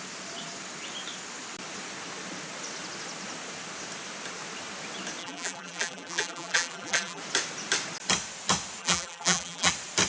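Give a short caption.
Hand hammering on the bamboo roof frame.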